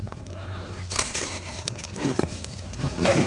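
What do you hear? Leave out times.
Rustling and scraping of packaging with small clicks and knocks as a grilled chicken is unpacked and laid out.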